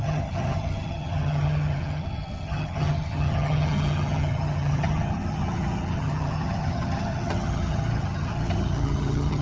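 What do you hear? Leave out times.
Heavy truck engine running under load, its pitch repeatedly rising and falling as it revs and drops back, over a deep rumble.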